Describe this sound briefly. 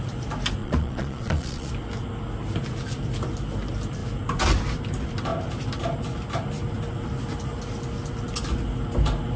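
Fishing reel being cranked while playing a hooked fish on a tight line: irregular ticks and clicks from the reel over a steady low rumble.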